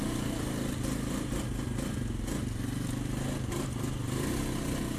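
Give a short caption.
Single-cylinder engine of a 2014 Honda Rancher 420 DCT four-wheeler running under way at a fairly steady pitch, with only small changes in throttle.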